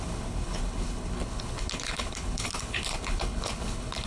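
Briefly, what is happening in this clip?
Small plastic toy charm and its wrapping handled in the fingers.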